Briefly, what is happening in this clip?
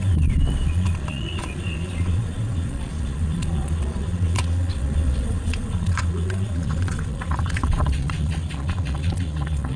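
Hot oil crackling and popping in a small iron wok, with irregular sharp pops throughout as an egg is cracked in to fry.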